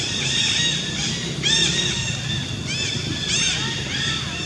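Short, high-pitched chirping animal calls in quick runs, several a second, clustered near the start, about two seconds in and past three seconds, over a steady low background hum.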